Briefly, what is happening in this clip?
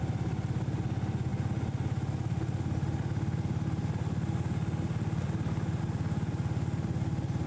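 Engine of a road vehicle on the move, running steadily at an even speed: a low drone with a fast, regular pulse and no change in pitch.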